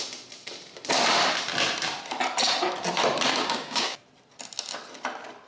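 Rapid crackling and clicking of plastic as a 1981 Camaro tail light lens is pried loose from its housing and old gasket, lasting about three seconds. A few lighter clicks and knocks follow as the parts are handled.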